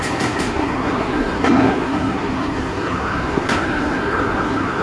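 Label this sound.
knock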